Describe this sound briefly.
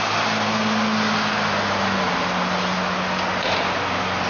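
Steady road-traffic noise rising from the city streets far below.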